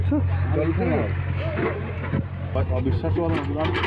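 People talking over the steady low drone of a Hyundai hydraulic excavator's diesel engine running.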